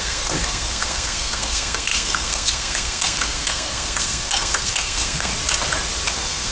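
Table tennis rally: the celluloid ball clicking off the bats and the table in quick, irregular succession.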